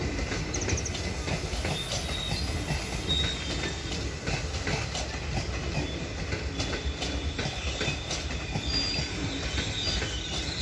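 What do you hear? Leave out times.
Passenger coaches of an Indian Railways express rolling past at speed: a steady rumble with the rapid clatter of wheels over rail joints.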